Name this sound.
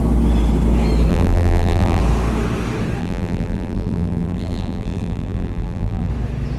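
vehicle engine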